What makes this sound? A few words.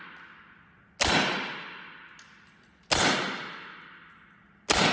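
air rifle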